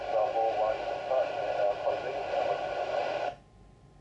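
A voice on an air traffic control VHF radio transmission, narrow-band and hissy, too garbled to make out. The transmission cuts off suddenly about three and a half seconds in, leaving only a faint background.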